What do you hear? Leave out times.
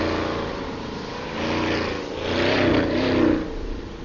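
Porsche Cayenne Turbo's twin-turbo V8 revving up and falling back several times as the SUV slides through a dirt slalom, with bursts of hiss from the tyres spraying loose sand and dirt.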